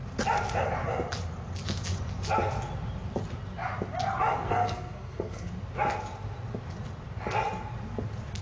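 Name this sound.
dog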